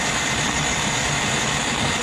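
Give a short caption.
Handheld electric drum auger running as its cable is fed down a grease-clogged kitchen sink drain.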